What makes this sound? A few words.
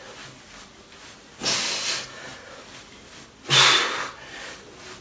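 breathing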